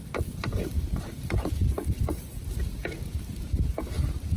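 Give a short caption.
A wooden spatula and utensils scraping and knocking against a steel wok as stir-fried noodles are turned and served out.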